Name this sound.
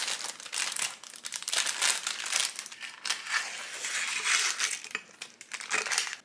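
parchment paper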